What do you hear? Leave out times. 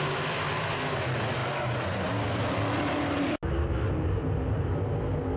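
Dirt-track race cars running hard past the stands, several engines at once, loud and steady.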